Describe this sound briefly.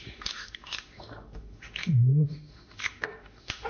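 Close-miked eating: chewing, biting and mouth smacks of two people eating rice noodles, fish and rice, with frequent short clicks of spoons and forks against plates.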